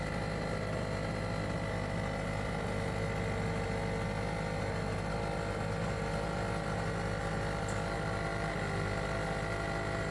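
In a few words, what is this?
motor hum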